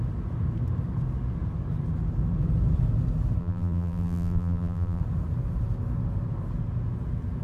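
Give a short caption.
Car driving, heard from inside the cabin.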